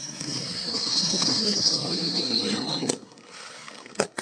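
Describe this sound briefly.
Fireworks display.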